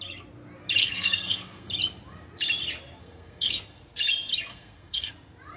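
Budgerigars chirping and chattering in quick, uneven bursts of short high calls, about two a second.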